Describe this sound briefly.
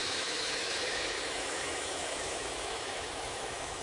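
Radio-controlled M41 Bulldog model tank driving across grass.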